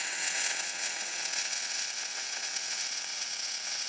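Wire-feed welder's arc running in a steady hiss while a bead is laid where a steel ball meets a steel plate, cutting off abruptly at the very end as the trigger is released.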